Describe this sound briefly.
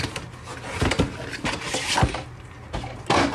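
A small cardboard trading-card box being opened and handled, giving several short, sharp crinkles and clicks.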